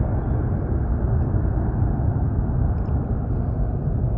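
Airbus A321-231's twin IAE V2500 turbofan engines at climb power, a steady low rumble as the airliner climbs away after takeoff.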